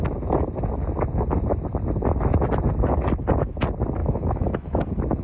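Strong wind buffeting the microphone: a loud, rumbling, gusty roar that stops abruptly near the end.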